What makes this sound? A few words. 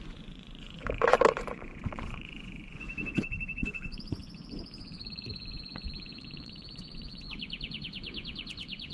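ratchet wrench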